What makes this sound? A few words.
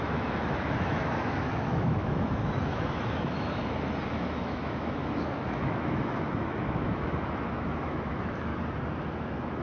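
road traffic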